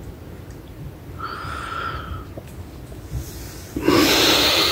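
Mostly near silence, broken by breathing: a soft breath about one and a half seconds in, and a louder, noisier breath lasting about a second near the end.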